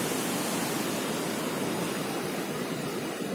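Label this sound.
river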